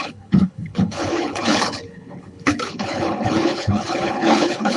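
A spoon stirring a pot of champorado (chocolate rice porridge), scraping and rubbing against the pot, with a couple of sharp knocks.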